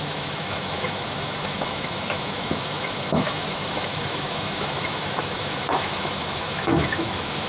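Cabbage, tuna and shimeji stir-fry sizzling steadily in a frying pan, with three sharp knocks in the second half.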